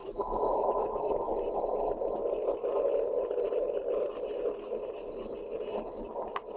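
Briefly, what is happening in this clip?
Steady rushing roar of fighter jet noise, thin and muffled as if heard through a cockpit or radio.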